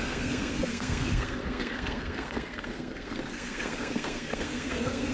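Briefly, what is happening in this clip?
Mountain bike ridden fast down a dirt singletrack: wind on the microphone, with the bike rattling and knocking over roots and rocks and a humming tone that comes and goes.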